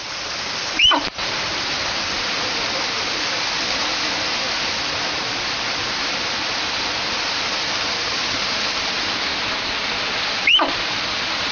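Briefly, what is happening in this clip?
A small waterfall and stream rushing steadily over rocks.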